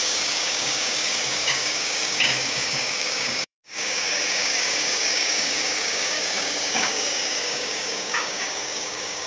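Marinated pork loin pieces sizzling steadily in oil in a nonstick frying pan as they brown, with a few small pops. The sizzle cuts out for a split second about three seconds in.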